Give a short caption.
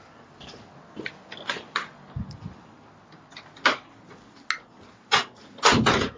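Irregular clicks and knocks of objects being handled in a small room.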